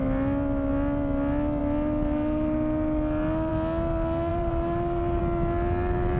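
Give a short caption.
Honda sport bike engine running at high revs under acceleration, its pitch climbing slowly through a gear and dropping at each upshift.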